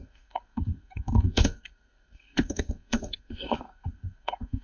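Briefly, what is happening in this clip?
Typing on a computer keyboard: short runs of keystrokes separated by brief pauses.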